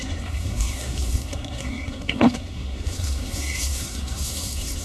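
A frog giving two short chirps over a low steady rumble, with one sharp click about halfway through.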